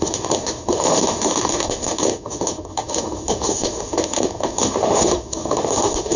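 Brown kraft-paper meal-kit bag being opened and handled: paper crinkling and rustling with many small crackles.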